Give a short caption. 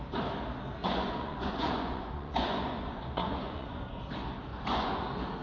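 Padel rally: the ball is struck back and forth with solid padel rackets and bounces on the court.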